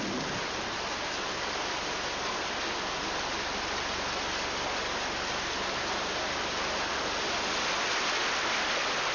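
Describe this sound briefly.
Loud, steady rushing noise with no separate splashes or strokes.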